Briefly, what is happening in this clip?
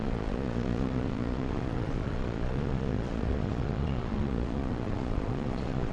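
Steady low hum and rumble of a car running, heard from inside the cabin.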